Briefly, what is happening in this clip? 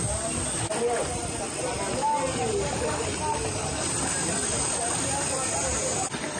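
Outdoor ambience of faint voices of people talking in the background, over low wind rumble on the microphone and a steady high hiss. The sound changes abruptly several times as short clips are joined.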